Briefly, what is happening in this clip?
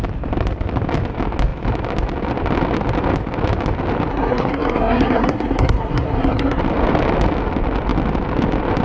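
Castillo aerial fireworks display in its closing barrage: shell bursts and crackle follow one another without a break, so the bangs merge into one continuous din.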